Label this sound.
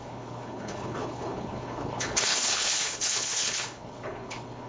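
arc welder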